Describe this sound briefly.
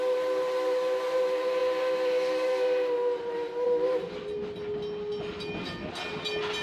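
Steam locomotive whistle sounding a loud, steady chord in two long blasts with a brief break between them, heard from the car right behind the tender.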